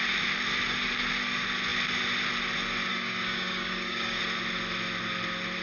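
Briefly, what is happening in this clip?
Snowmobile engine running steadily at trail speed.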